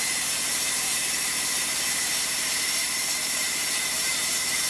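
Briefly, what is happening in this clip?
Sawmill band saw running as its blade rips lengthwise through a log, a steady mechanical din with a high whine throughout.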